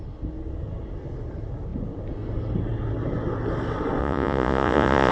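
Toyota Land Cruiser FZJ80 with its 4.5-litre straight-six engine driving toward the microphone along a dirt road, engine and tyre noise growing steadily louder as it approaches.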